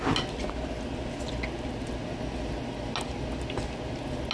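Kitchen handling sounds as a handful of fresh parsley goes into a small crock pot of soup: a sharp tap just after the start, then two more, one about three seconds in and one near the end, over a faint steady low hum.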